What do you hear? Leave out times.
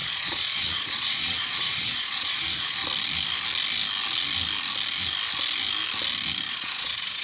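Bolex H16 16mm cine camera's clockwork spring motor being wound all the way up with its crank: a steady run of ratchet clicks as the crank turns.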